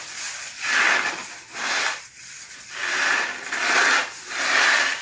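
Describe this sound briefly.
Homemade paper-plate ocean drum tilted back and forth, its dry filling sliding across the plate in a surf-like hiss.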